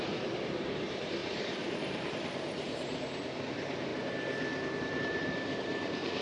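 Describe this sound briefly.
Freight train rolling past.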